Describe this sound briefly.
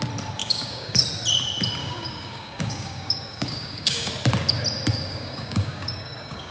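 A basketball bouncing on a hardwood gym court during play, with many sharp knocks amid indistinct players' and onlookers' voices, all echoing in the large hall.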